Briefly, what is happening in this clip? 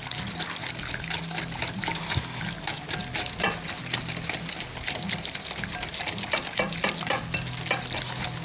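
Metal wire whisk beating a thin gram-flour and spice batter in a cut-glass bowl.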